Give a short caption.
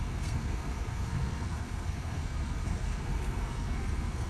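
The Mercedes-Benz SLK 320's 3.2-litre V6 running, with a low, steady engine sound.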